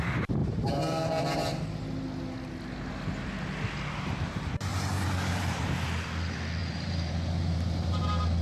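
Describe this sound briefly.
Highway traffic with trucks' diesel engines passing.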